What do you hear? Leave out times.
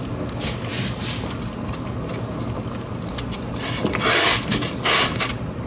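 Short splashes and knocks, irregularly about a dozen times, as whole small fish are dropped one by one into a stainless steel pot of boiling water, with the faint bubbling of the broth between.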